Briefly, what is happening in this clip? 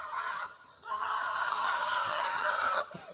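A person screaming: two long, drawn-out, wavering screams.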